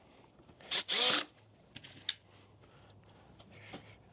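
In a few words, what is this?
cordless drill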